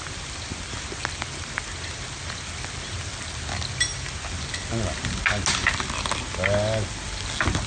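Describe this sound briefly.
Scattered sharp knocks and clicks.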